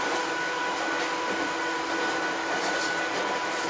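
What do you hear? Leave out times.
A Hokuriku Railroad Ishikawa Line electric train running along the track, heard from inside the car: steady rumble and wheel noise with clicks over the rail joints, and a steady whine from the traction motors.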